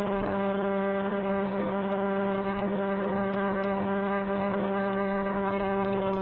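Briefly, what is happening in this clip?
Small electric motor and propeller of an FPV flying wing running at steady cruise throttle.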